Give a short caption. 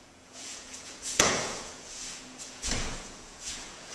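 Thuds and slaps of a body hitting a padded mat as an aikido partner is thrown and takes breakfalls, with the rustle of cotton uniforms.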